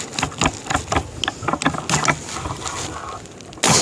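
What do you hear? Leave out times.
Clicks and light knocks of a Reximex Throne Gen2 PCP air rifle's action and single-shot loading tray being worked, with the pellet not seating easily in the tray.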